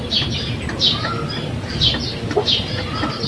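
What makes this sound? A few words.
birds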